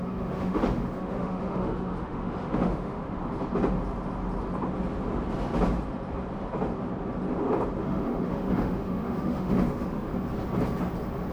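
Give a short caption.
JR Kyushu 813 series electric multiple unit running at steady speed, heard inside motor car MoHa 813-1003.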